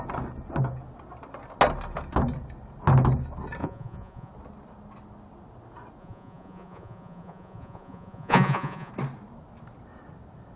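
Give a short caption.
Knocks, clicks and rattles of a CRT monitor's metal and plastic parts being handled and pulled apart by hand.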